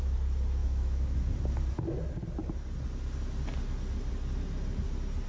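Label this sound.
car engine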